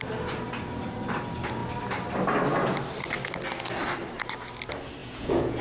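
Glass elevator's doors closing and the car setting off: a low steady hum with a faint thin tone in the first couple of seconds, a soft rush, then several sharp clicks and knocks.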